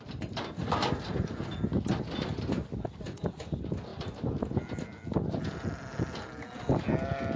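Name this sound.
sheep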